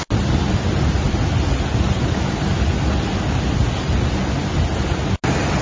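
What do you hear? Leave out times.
Steady rush of water from a rocky mountain stream's cascades and pools, an even hiss with a deeper rumble in places, cut off abruptly for an instant several times as short clips are joined.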